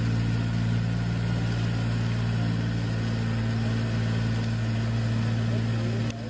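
Kubota tractor's diesel engine running steadily under load with a rotary tiller working the soil, a constant low hum. A single click comes near the end.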